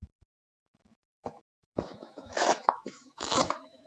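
Rustling and crunching of clothing and foam sparring pads being handled and pulled into place on a stuffed dummy. The sounds grow louder about halfway through, with two louder bursts near the end.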